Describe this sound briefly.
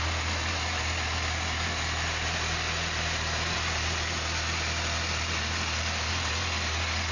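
Honda CBF1000's inline-four engine idling steadily.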